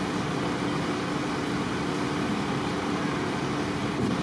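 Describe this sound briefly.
Road traffic.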